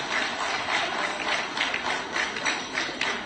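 Many quick, irregular clicks, typical of press camera shutters firing in rapid succession, over a steady background noise.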